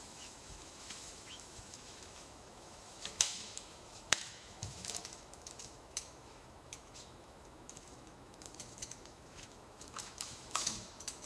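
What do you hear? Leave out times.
Scattered sharp cracks and knocks of wood, branches and sticks snapping and knocking together, over a faint crackle of twigs and leaf litter.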